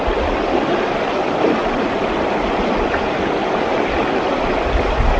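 River water flowing: a steady, even rush with no change.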